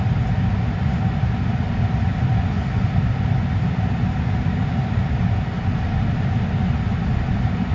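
Steady low hum inside a stationary electric car's cabin, with a faint steady whine running under it.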